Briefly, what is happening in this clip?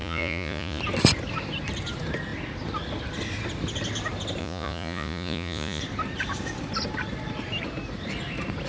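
Caged hens clucking softly among themselves while pecking at scattered grain.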